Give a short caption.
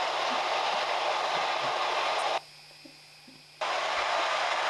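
Steady, even rushing noise like hiss or wind, with a faint low hum beneath.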